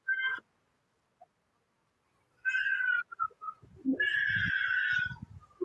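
Three short, high-pitched animal calls, like meowing, the last held for about a second, with faint low noise under it.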